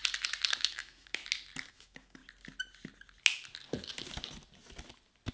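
A small hand-held object is handled, making rapid clicks and rattles, densest in the first second and a half. There is a brief high squeak near the middle and a sharp knock soon after, the loudest sound.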